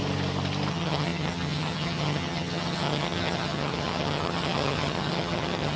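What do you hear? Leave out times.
A 4x4's engine pulling slowly over a rocky creek bed.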